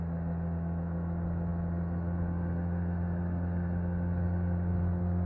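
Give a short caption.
Outboard motor on a jon boat running steadily under way, heard close from inside the boat as a constant low drone.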